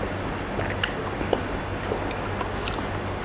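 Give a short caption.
Close-up wet chewing of a mouthful of raw oyster: soft scattered smacks and clicks of the mouth.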